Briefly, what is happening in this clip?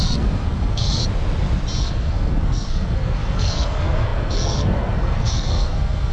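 Paragliding variometer beeping as the glider climbs in lift.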